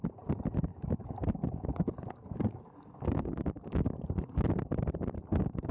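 Cyclocross bike ridden over bumpy grass: dense, irregular knocks and rattles as the bike and camera jolt over the rough ground, with wind rushing over the microphone.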